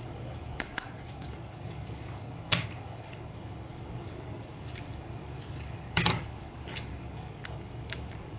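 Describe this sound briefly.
Hard plastic parts of a toy remote-controller handset being handled: scattered light clicks and knocks at irregular intervals, over a low steady hum.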